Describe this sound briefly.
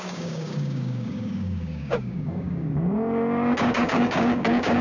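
A car engine revving hard over and over.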